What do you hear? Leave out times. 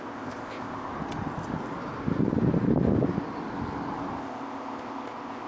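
Steady distant city street traffic.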